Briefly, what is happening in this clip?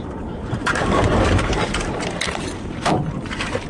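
Car driving, with steady road noise inside the cabin.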